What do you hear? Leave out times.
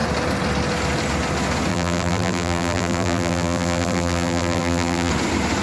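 Kubota KAR90 combine harvester running while it cuts standing paddy: a loud, steady engine drone with a thin steady whine over it.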